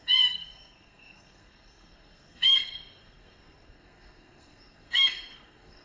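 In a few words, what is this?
bulbul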